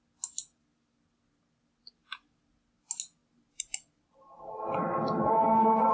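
A few short computer mouse clicks. Then, from about four and a half seconds in, a man's voice calling out in the Pisa Baptistery swells into a sustained, ringing chord of several overlapping tones: the building's long reverberation (galm).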